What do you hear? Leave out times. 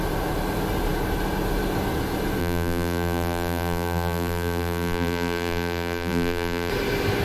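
Cabin noise inside a car of an ET2M electric multiple unit running at speed: a steady rumble of wheels on the rails with a constant hum.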